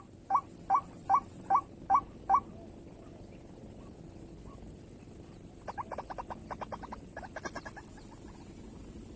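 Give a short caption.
White-breasted waterhen (ruak-ruak) calls.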